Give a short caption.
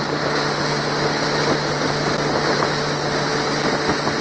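Boat motor running at a steady speed with water rushing along the hull.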